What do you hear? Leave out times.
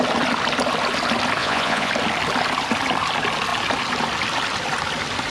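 Waterfall.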